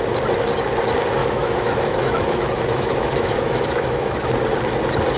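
Steady road and tyre noise inside a car cruising on a highway at about 65–70 mph, an even rushing with no changes.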